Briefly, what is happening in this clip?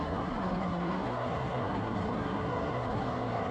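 Sportsman race car's V8 engine heard from inside the cockpit under racing, revs dipping and climbing again and again over a constant rush of wind and track noise.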